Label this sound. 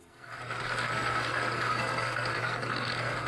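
metal lathe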